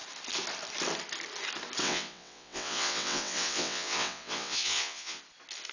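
Plastic bag crinkling and cardboard box rustling in irregular bursts with a few light knocks, as the bagged foam fuselage is worked out of its box.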